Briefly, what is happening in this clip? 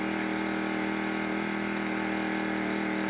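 An engine running at a steady, unchanging speed, heard as an even hum.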